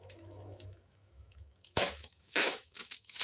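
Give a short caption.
Brown packing tape and black plastic wrapping being torn off a parcel by hand: a series of short ripping bursts with plastic crinkling between them.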